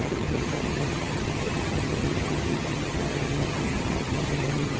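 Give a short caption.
Whitewater of a mountain creek rushing steadily through a narrow rock chute, a loud even noise.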